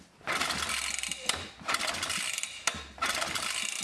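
Suffolk Super Colt small engine being turned over by its recoil pull-starter, three pulls in a row, the starter ratcheting and the engine cranking without firing. A compression gauge is fitted in the spark plug hole for a compression test.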